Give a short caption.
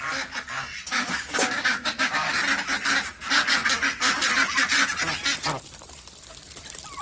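Flock of domestic geese and ducks calling loudly and densely as grain is thrown to them.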